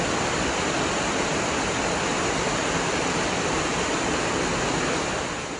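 Waterfall cascading down a rock cliff into a plunge pool: a steady, even rush of falling water that fades out near the end.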